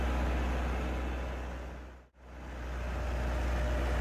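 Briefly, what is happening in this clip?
Tractor engine running steadily with a deep, low drone.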